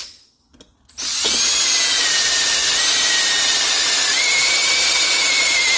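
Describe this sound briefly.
Drill press boring through an aluminum bracket.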